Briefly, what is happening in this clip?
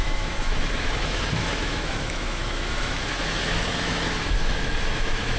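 Jeep Wrangler JL crawling over rock, its engine running at low revs under the rumble of the tyres.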